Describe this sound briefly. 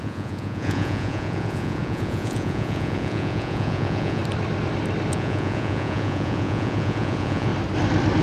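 ČSD T47 narrow-gauge diesel locomotive passing with its train.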